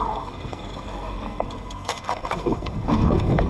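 Footsteps on dry dirt with the rustle and rattle of heavy body armour and gear as the player walks, and several sharp clicks in the second half.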